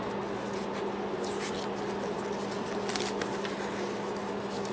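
Sheets of old typed paper being handled and shifted by hand, a few brief soft rustles over a faint steady hum.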